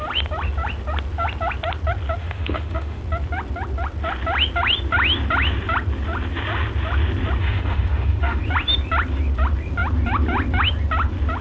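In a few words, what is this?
birds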